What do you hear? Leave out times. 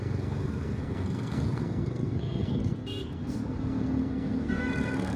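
Street traffic noise of passing cars and motorcycles.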